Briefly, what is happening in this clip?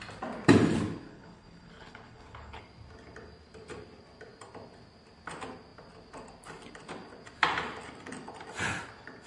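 Scattered small clicks, taps and brief scrapes of hands and a metal soldering tool working on a circuit board and capacitor leads during soldering, with a faint steady high whine underneath.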